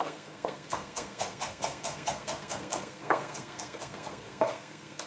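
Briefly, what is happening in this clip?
Chef's knife slicing a carrot into thin strips on a plastic cutting board.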